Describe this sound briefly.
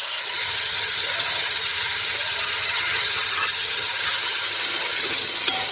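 Chopped onions, tomatoes and green chillies sizzling in hot desi ghee in an aluminium pot, a steady loud hiss.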